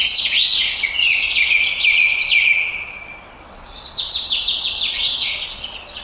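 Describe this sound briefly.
A songbird singing.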